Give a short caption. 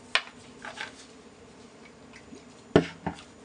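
A handful of light taps and clicks of a plastic bottle and its cap being handled and set down on a hard tabletop.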